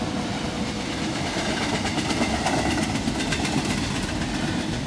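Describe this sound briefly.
Freight train cars rolling steadily past, a loud continuous rumble of steel wheels on rail with repeated clicks as the wheels cross rail joints.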